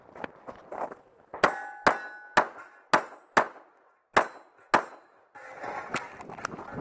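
A string of about eight pistol shots, roughly two a second, some followed by the ring of struck steel targets. From a little past halfway the shots stop and a rustling noise follows as the shooter moves to the next position on gravel.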